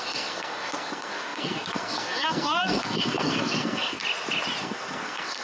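Outdoor ambience of birds chirping and calling throughout, with faint distant voices or calls about halfway through.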